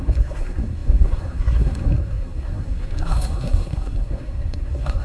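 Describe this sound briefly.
Wind rumbling on the microphone aboard a boat.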